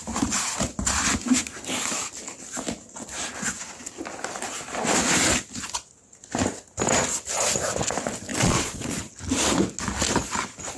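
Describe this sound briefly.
A cardboard carton being handled and opened by hand: irregular crinkling, rustling and tearing of its packaging, coming in short bursts with brief pauses between them.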